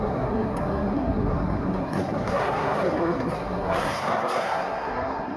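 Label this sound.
packing machine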